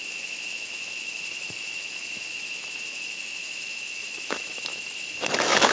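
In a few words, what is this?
insects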